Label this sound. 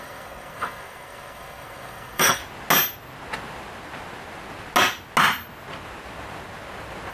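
metal tapping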